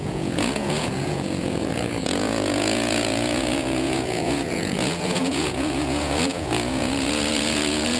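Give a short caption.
Sport ATV's engine being ridden hard on a dirt motocross track, its pitch climbing and dropping again and again as the throttle is opened and closed.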